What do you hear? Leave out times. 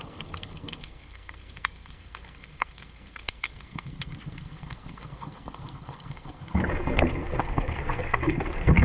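Scuba diver breathing through a regulator underwater.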